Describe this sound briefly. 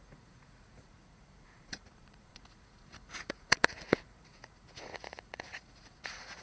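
Handling noise: scattered faint ticks.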